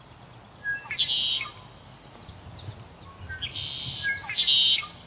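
Red-winged blackbirds singing faintly: about three conk-la-ree songs, each a few short notes followed by a buzzy trill, one near the start and two close together near the end.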